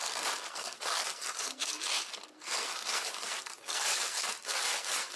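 Plastic cling wrap crinkling in irregular bursts as hands press and smooth it down over a bowl to seal it, with a few sharp crackles.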